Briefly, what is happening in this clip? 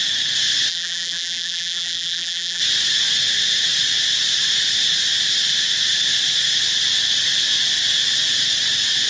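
Steady chorus of insects, a shrill high drone that holds at an even level without a break.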